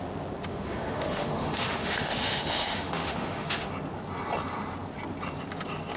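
Foil sandwich wrapper crinkling in the hand, loudest about one and a half to two and a half seconds in, with a few sharp clicks later, over a low steady hum of car-cabin noise.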